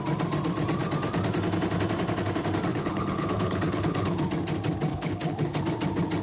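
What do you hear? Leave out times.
CNY portable computerized embroidery machine stitching a design at a fast, even pace.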